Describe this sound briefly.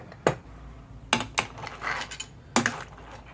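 Metal ladle knocking and clinking against the stainless steel pot and the clam shells as the soup is stirred. There are a few sharp knocks spaced irregularly.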